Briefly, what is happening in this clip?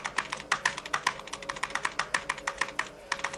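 Typing on a compact Macintosh computer's keyboard.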